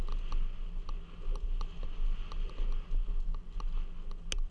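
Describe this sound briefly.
Downhill mountain bike ridden down a dirt singletrack: tyres rumbling over dirt and rocks, with rattles and knocks from the bike, under a heavy low buffeting of wind on the helmet-mounted camera.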